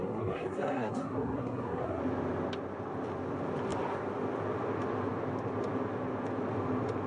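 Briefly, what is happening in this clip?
Toyota Yaris 1.3 VVT-i four-cylinder engine with a sports exhaust, heard from inside the cabin.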